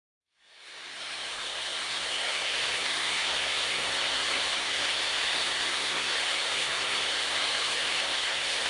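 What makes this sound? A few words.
steam locomotive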